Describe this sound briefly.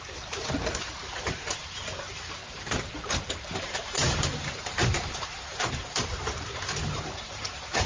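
Irregular sharp knocks and clacks of bamboo being handled and fitted into a wall.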